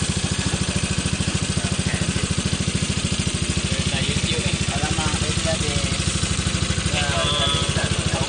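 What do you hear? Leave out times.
Small outboard motor of a wooden river ferry boat running steadily under way, a constant low drone, with faint voices now and then over it.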